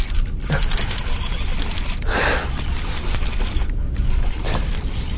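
A baitcasting reel being cranked against a hooked bass, with scraping and clicking from the reel and rod handling. Wind rumbles on the microphone throughout.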